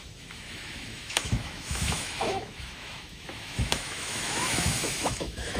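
Oliso clothes iron pressing a small cotton fabric heart: faint rubbing and sliding of the iron over the cloth, with a few soft clicks and knocks.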